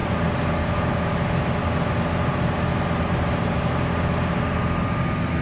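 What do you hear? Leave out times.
Light touring aircraft's engine and propeller drone, heard inside the cabin as a steady hum with several held tones.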